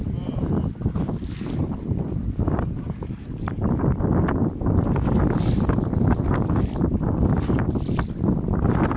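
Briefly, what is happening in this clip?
Wind buffeting the microphone in gusts, over rushing and splashing water from boats moving through choppy sea.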